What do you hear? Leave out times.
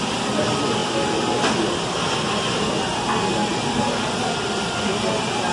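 Restaurant dining-room background: indistinct voices of other diners over a steady ventilation hum, with a couple of faint clicks.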